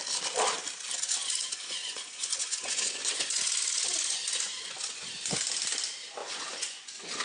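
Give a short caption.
Battery-powered Thomas & Friends toy engines' small geared motors running with a fast, clicking whir, with a few sharp knocks of plastic toy pieces.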